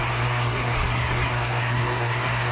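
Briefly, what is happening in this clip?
Steady low electrical-sounding hum with an even hiss: the recording's background room tone.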